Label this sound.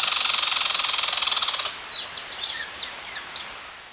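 insects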